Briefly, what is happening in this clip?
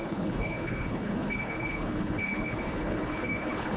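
Diesel loader working in a salt-mine tunnel: a steady engine drone.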